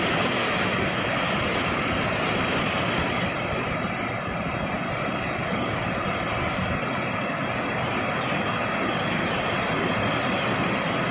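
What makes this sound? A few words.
rain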